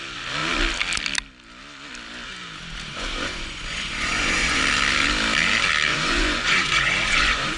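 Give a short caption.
Kawasaki KX450F four-stroke motocross bike engine revving up and down as it pulls through the gears and backs off, heard from a helmet camera with wind rush on the microphone.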